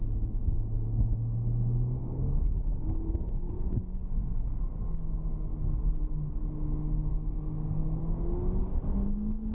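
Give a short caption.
Mercedes-AMG CLA45's turbocharged 2.0-litre four-cylinder engine heard from inside the cabin while driven hard, its pitch rising under acceleration and falling off again several times over a steady low drone.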